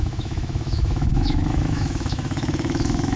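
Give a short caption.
A steady low rumble with a fast pulsing texture, and small birds chirping briefly now and then over it.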